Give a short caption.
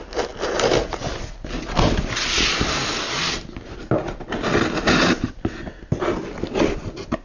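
A folding knife slitting the packing tape and cardboard seams of a long shipping box, with the cardboard flaps rustling and scraping as they are pulled apart.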